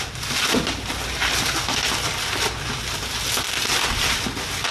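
Bubble wrap and plastic packaging crinkling and rustling in irregular crackly bursts, handled by hands working inside a cardboard box.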